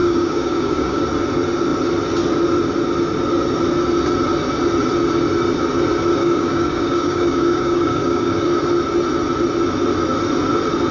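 Steady hum of a kitchen fan, holding a few even tones over a whooshing noise, with no change throughout.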